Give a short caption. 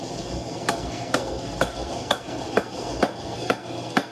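Hand hammer forging a hot steel knife blade on a post anvil.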